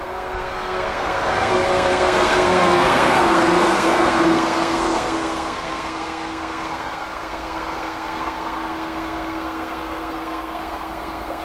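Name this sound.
electric train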